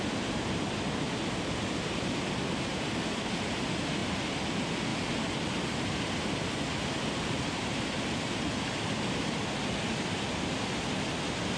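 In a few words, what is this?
creek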